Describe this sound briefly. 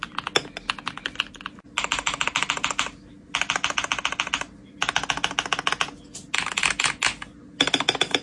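Typing on a custom KBD67 Lite gasket-mount mechanical keyboard with lubed, filmed Burgundy King frankenswitches, a polycarbonate plate and PBT Cherry-profile keycaps.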